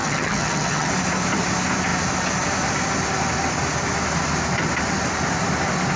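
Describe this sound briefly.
Heavy dump truck's diesel engine idling steadily.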